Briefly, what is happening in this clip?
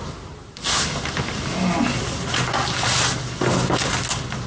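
Flattened cardboard and a jacket rustling and crackling as a person lying on the cardboard shifts and pushes up onto hands and knees.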